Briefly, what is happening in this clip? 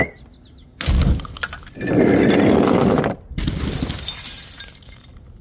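Glass smashing several times in a row.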